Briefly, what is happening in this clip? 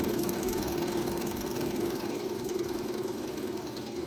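Roll-fed multi-needle quilting and embroidery machine running, its needle bar stitching with a fast, even mechanical clatter.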